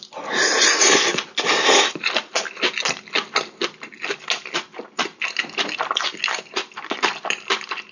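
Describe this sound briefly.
Close-miked eating sounds of a person chewing and crunching mouthfuls of spicy bibimbap and kimchi, with many quick wet mouth clicks.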